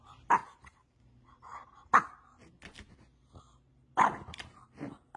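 French bulldog giving a series of about five short, upset barks, spaced a second or so apart.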